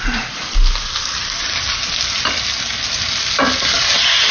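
Sliced onions and bell peppers sizzling in a stainless steel skillet as a wooden spoon stirs and scrapes them, with a few short knocks of the spoon on the pan. The vegetables are cooked down, and the sizzle grows louder about four seconds in.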